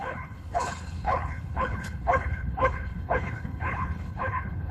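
A German shorthaired pointer barking over and over at a squirrel up a tree, about two short barks a second in an even rhythm.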